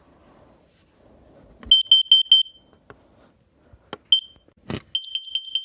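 Kidde carbon monoxide alarm's piezo horn beeping in the CO alarm pattern: four quick high-pitched beeps about two seconds in, then a single short beep, and near the end a fast run of beeps. A couple of sharp clicks fall between them.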